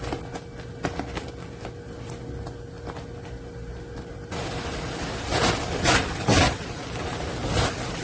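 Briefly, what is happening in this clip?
Silicone spatula stirring and scraping a thickening semolina, sugar-syrup and milk mixture in a nonstick pan, with irregular soft clicks and pops as it cooks down.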